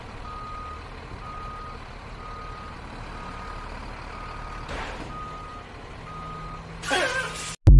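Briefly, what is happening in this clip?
Scale-model Volvo semi truck backing up.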